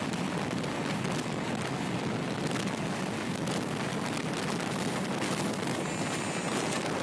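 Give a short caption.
Steady rush of wind and wheel-on-rail noise through the open window of a passenger coach running at about 104 km/h, with many small clicks over the running noise and wind buffeting the microphone.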